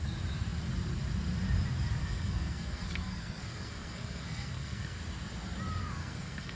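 Outdoor dusk ambience: a steady, unevenly pulsing low rumble with faint insects trilling high up, a small click about three seconds in and a brief faint gliding chirp near the end.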